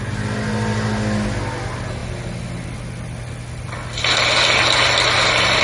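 Audience applauding, heard off a television's speaker. It starts suddenly about four seconds in and keeps going, over a steady low hum.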